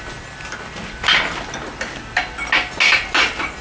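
A few sharp knocks and clinks of hard objects, the loudest about a second in, then several more in quick, irregular succession in the second half.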